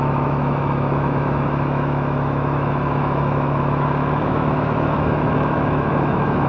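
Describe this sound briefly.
Four-wheeler (ATV) engine running steadily under way, heard from on board.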